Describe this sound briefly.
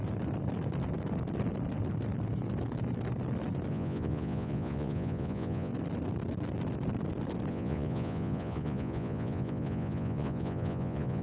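Wind buffeting the microphone loudly over the steady running of a KTM 1290 Super Adventure's V-twin engine cruising at road speed.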